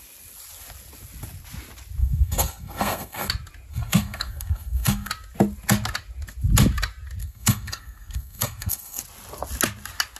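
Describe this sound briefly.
Hand-held staple gun snapping staples through foil-faced foam insulation into a wooden wall: many sharp clacks at irregular intervals.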